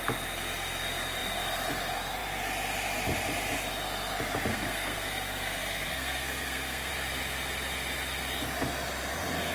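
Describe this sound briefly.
12-volt AVC centrifugal blower fan running steadily, a rush of air with a thin high whine over it.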